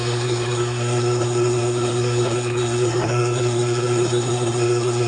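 Wood-Mizer LT50 band sawmill running with a steady hum, with a few light knocks in the middle.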